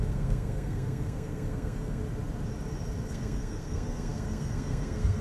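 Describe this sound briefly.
Car driving with a window open: steady low rumble of road and wind noise heard inside the cabin.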